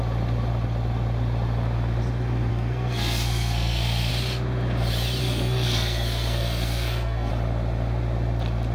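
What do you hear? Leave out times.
Mini hydraulic excavator with a saw head at work, its diesel engine running steadily with a constant low hum.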